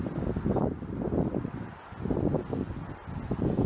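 Wind buffeting a handheld camera's microphone: low, irregular gusts of noise that swell and drop every second or so.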